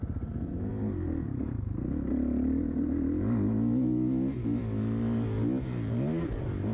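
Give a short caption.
2016 Kawasaki KX450F four-stroke single-cylinder dirt-bike engine running under way on a dirt trail, its pitch rising and falling with the throttle.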